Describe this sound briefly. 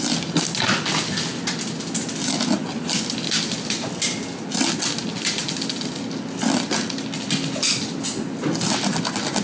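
Irregular bursts of clicking and skittering on a tiled floor: dry cat food pellets sliding across the tiles and a cat's paws scrabbling as she chases and bats them.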